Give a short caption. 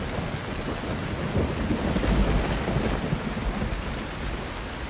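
Thunder rumbling over steady rain.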